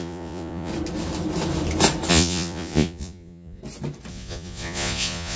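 A few sharp knocks and clicks of a shipping box of iced fish being opened and handled, over a low steady hum.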